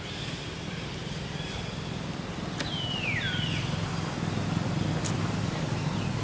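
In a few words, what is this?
ambience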